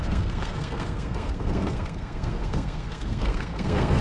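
Loaded fishing kayak being pushed down a grooved concrete boat ramp: a continuous rolling rumble and rattle of the boat and its gear, with many small clicks and wind on the microphone. Near the end a washing of water joins in as the kayak reaches the water.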